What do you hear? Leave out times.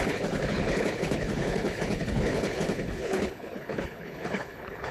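Diesel-hauled passenger train passing close.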